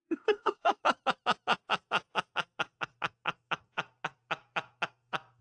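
A man laughing hard in a long run of quick, even 'ha' bursts, about four or five a second, loudest early on and tapering off toward the end.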